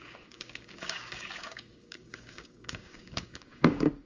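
Salt brine splashing and sloshing in a jar for about two seconds, followed by a few light clicks and a single thump just before three and a half seconds in.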